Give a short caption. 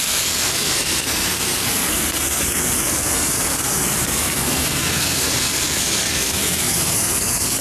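Fountain with a ring of water jets splashing into its basin: a steady rushing hiss of falling water.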